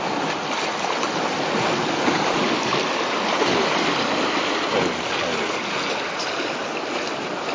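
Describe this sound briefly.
Steady rushing noise with no clear pitch, slowly swelling and easing in level.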